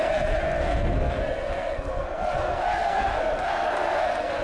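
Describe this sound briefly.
A large rock-concert crowd chanting and cheering, heard from within the audience.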